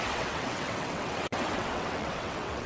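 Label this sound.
ocean waves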